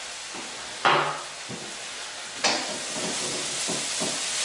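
Sizzling in a hot wok of stir-fried vegetables, taken off the flame but still hot: it flares up suddenly about a second in and again, more strongly, at about two and a half seconds as nuts and seeds go in, then keeps up a steady sizzle as the wok is stirred.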